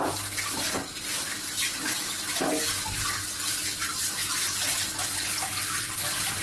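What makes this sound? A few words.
kitchen tap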